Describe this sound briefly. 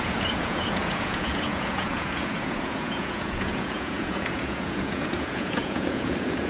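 Model trains running on layout track.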